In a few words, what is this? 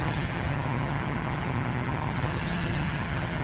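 motorcycle engine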